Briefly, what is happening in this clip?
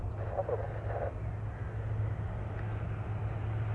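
Twin-engine propeller airplane's engines and propellers running with a steady low drone as it rolls along the runway.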